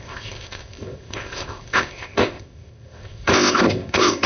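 Coarse wire brush scrubbing forge scale off a freshly twisted steel bar held in a leg vise, starting suddenly about three and a half seconds in as loud scraping strokes, roughly three a second. Before it, two brief clinks of tools being handled.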